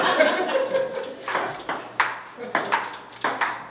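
Ping-pong ball knocking against paddles and the table, a run of sharp clicks about two or three a second through the second half.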